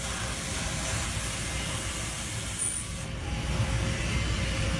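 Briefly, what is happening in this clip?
ESAB Avenger X CNC plasma cutter running.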